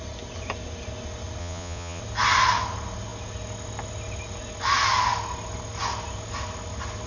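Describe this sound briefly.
White-tailed doe blowing.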